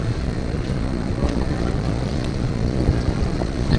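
Steady low rumble of wind buffeting the camera microphone over background noise, with a single short knock near the end.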